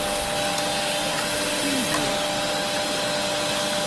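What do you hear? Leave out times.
Old vacuum cleaner motor running with a steady whine over a rush of air.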